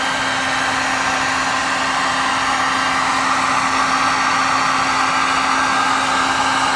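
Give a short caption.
Heat gun running steadily, its fan blowing hot air onto an acoustic guitar side clamped in a bending form to heat and set the bend, with a steady motor hum under the rush of air.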